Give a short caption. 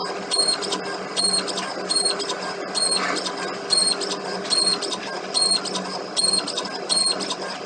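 Stepper motors of a DIY CNC machine with an auger-pump dispenser head running a job: short high-pitched stepper whines repeat in regular quick moves over a steady hum.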